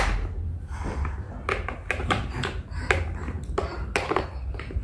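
Small plastic toy parts being handled and snapped together while wheels are fitted onto a pretend-play ice cream cart: an irregular run of light clicks and taps, about a dozen or more.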